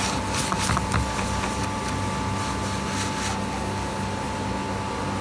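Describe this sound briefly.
A steady hum.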